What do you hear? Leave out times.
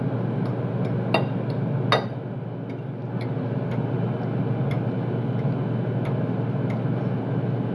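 Steady ventilation hum in a commercial kitchen, with a few sharp clicks of a fork and knife against a ceramic plate.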